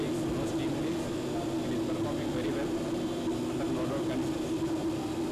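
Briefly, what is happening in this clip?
A 3 MW condensing steam turbine running on a no-load steam trial. It gives a loud, steady drone with a strong, even hum that does not change.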